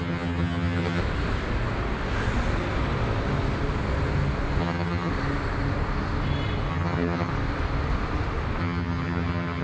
walking on the Road, Aircraft flying through, Traffic Sound
Binaural recordings, ( Proposal to turn up the volume )
Zoom H4n+ Soundman OKM II